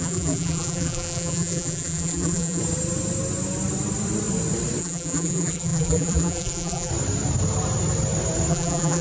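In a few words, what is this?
traffic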